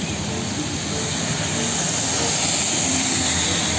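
Hino fuel tanker truck driving past on a rain-soaked road: a steady engine hum with tyres hissing on wet asphalt and rain falling, growing a little louder about three seconds in as the truck comes closest.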